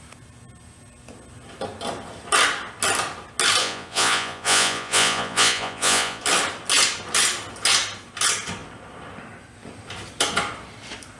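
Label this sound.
light fixture frame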